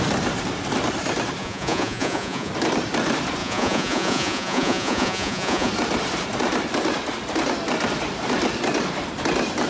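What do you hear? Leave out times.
Diesel-hauled passenger express (HBU-20 locomotive) passing close by at speed, the locomotive's engine and the coaches' wheels clattering over rail joints and points.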